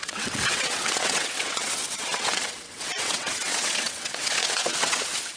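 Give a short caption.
Continuous rustling and crinkling of plastic and paper trash being handled and rummaged through, rising and falling, with scattered crackles and small knocks.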